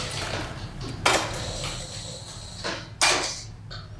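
Heavy-duty leather sewing machine stitching through thick leather: its running trails off within the first second. A few sharp clacks follow, the loudest about three seconds in.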